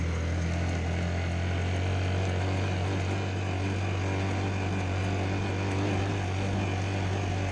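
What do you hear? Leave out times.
Dirt bike engine running as the bike is ridden along a dirt track. Its note swells and eases several times with the throttle.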